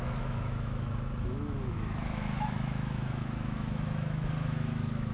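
An engine idling steadily: an even, low hum with a fast pulse underneath.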